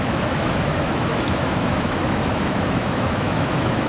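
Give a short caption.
River rapids rushing steadily around the waders.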